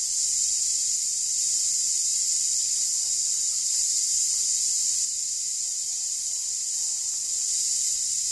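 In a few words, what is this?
cicada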